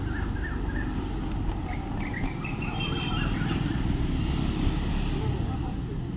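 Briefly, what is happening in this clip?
Busy street noise: a steady traffic rumble with motorcycles, and people talking.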